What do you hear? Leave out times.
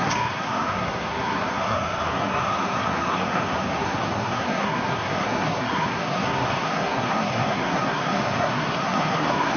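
Chevy Astro van engine running under the open hood with the AC on, a steady mechanical running noise.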